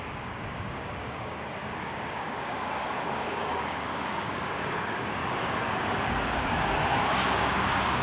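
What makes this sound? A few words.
jet engine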